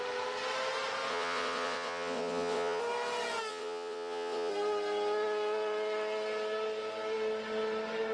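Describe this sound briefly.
Kart cross cars' high-revving motorcycle engines at full throttle, the pitch climbing and dropping with the throttle and gear changes.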